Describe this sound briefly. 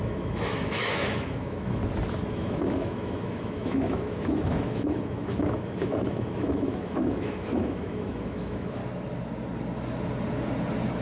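Plastic tub of small anchovies being shaken and tossed in coating powder.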